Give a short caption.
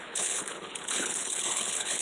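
Ground beef frying in a pan, a steady sizzle and crackle, with a few light clicks and knocks mixed in.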